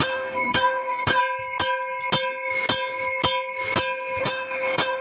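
A ringing piece of metal struck over and over in an even beat, about two strikes a second, each blow leaving a bell-like ring that carries into the next.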